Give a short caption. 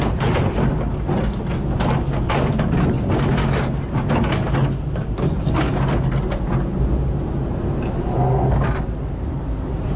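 Kobelco hydraulic excavator's diesel engine running steadily, heard from the operator's cab, with frequent scrapes and knocks as the steel bucket works the stony sand.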